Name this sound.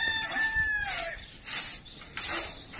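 broom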